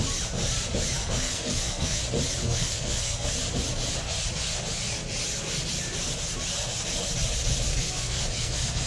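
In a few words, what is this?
sandpaper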